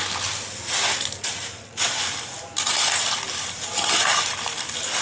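Dry puffed rice rustling and crackling as it is stirred with a steel spoon in a steel bowl, in strokes about once a second.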